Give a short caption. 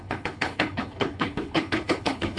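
A hand tapping the clear plastic dust bin of a Hoover Commercial C1125 bagless upright vacuum, knocking clinging sand down before the bin is emptied.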